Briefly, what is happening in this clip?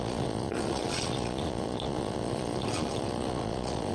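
A metal spoon stirring maida flour and water batter in a metal bowl.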